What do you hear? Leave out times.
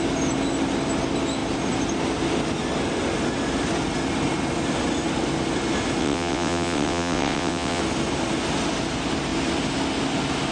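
2M62 diesel locomotive's two-stroke 14D40 diesel engines running steadily as the locomotive rolls slowly past, with the rumble and clatter of its wheels on the rails.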